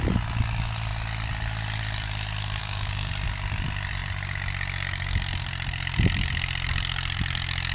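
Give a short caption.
Deutz-Fahr tractor's diesel engine running steadily while it pulls a tillage implement through dry soil.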